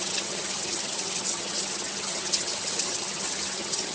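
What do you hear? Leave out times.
Rain falling steadily, with many small sharp drop ticks through it and a faint steady low hum underneath.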